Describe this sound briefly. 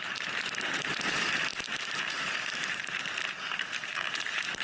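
Skis sliding fast through fresh powder snow, a steady rushing hiss mixed with wind on the helmet camera's microphone.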